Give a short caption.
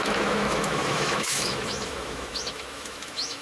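Road and engine noise inside a car cabin, dying away as the car slows to a stop.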